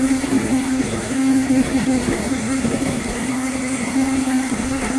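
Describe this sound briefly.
Freight train of tank wagons hauled by an electric locomotive passing close by.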